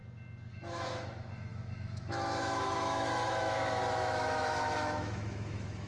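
BNSF diesel locomotive's multi-chime air horn, sounded for a road grade crossing: a short blast about half a second in, then a long, loud blast of about three seconds. Under it runs the steady low rumble of the passing locomotive and train.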